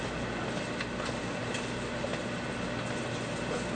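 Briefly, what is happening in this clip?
The inside of a 500 series Shinkansen's passenger car while the train runs: a steady, even rumble of wheels and air with a constant low hum, some faint high steady tones and occasional faint ticks.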